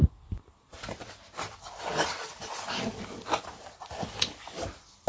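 Packaging being handled inside a cardboard box: a few dull knocks at the start, then a run of rustling and scraping as a hand moves a paper user guide over the polystyrene packing.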